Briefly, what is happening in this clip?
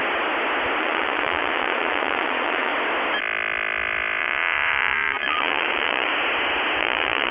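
Dial-up modem handshake over a phone line: a steady high tone and warbling beeps.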